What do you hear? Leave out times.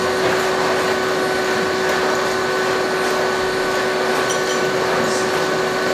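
Steady electric whine of a humanoid robot's joint motors and drives, several fixed pitches held throughout, with scattered soft clicks and knocks as the robot steps and balances.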